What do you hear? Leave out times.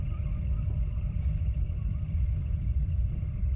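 A steady low rumble, with faint thin tones and a few faint high chirps over it.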